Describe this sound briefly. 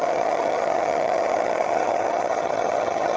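1:10-scale RC GAZ-66 crawler truck driving off-road: its Das Mikro TBS Mini sound module plays a simulated truck engine through small onboard speakers, over the brushed electric motor and geared drivetrain.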